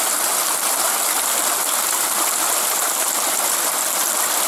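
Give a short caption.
Small waterfalls of a mountain brook, water pouring steadily over rocks with an even rushing sound.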